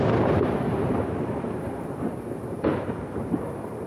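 Aerial firework shell bursting with a loud boom that rumbles away over the next few seconds, then a second, smaller bang about three seconds in.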